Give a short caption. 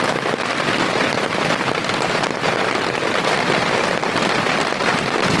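Heavy rain falling steadily.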